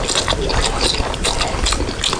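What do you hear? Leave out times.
Close-up eating of spicy noodles.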